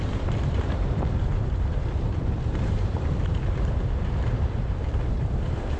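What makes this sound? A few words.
wind noise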